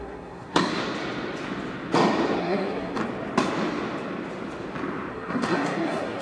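A tennis rally: the ball is struck by rackets and bounces on the court in a few sharp hits, the first three the loudest, each echoing for a long time in a large indoor hall.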